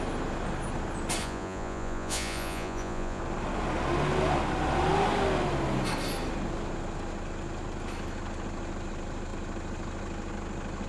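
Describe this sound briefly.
Motor vehicles running on the road.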